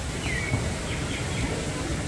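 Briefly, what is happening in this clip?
Outdoor crowd murmur of distant voices.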